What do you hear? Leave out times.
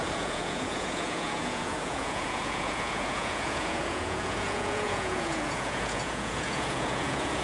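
A level-crossing warning bell sounds steadily while an electric commuter train rolls past on the line.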